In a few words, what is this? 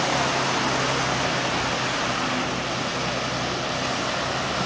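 wheel loader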